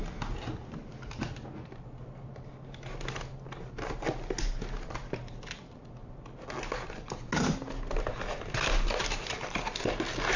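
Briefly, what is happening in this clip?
A Bowman's Best trading-card box being opened by hand, its cardboard tearing and the foil-wrapped packs inside crinkling as they are handled and pulled out. The sound is irregular rustling and sharp crackles.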